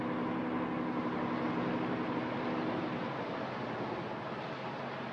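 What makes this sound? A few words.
boat engine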